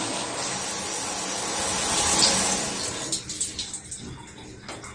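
Water spraying from a cheap handheld propeller showerhead run at full flow, a steady hiss that fades away about three seconds in, followed by a few faint ticks. The showerhead, made for low water pressure, could not handle the full flow.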